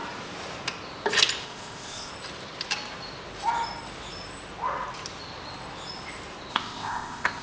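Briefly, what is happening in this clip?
Hand work in a car's engine bay: irregular clicks and knocks of plastic connectors, hoses and brackets being handled and pulled free, with several short squeaks.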